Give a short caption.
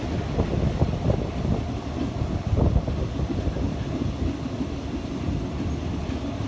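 Thai passenger train heard from an open carriage window.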